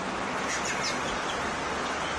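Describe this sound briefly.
Short, high bird chirps scattered over a steady outdoor background hiss.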